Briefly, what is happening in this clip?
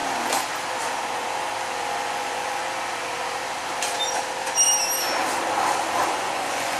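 Rail track tamping machine running with a steady hum, with scattered metallic knocks and clanks from its working gear.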